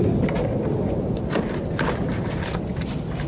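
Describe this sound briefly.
Buckets of wet mud being tipped into a wheelbarrow: a few sharp knocks as a bucket strikes the wheelbarrow.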